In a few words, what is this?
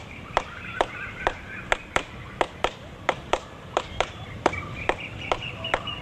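taps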